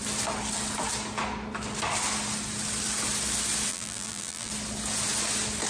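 Plastic shopping bag rustling and crinkling as items are rummaged out of it, with a soft knock about one and a half seconds in and a click near the end as things are handled on the counter.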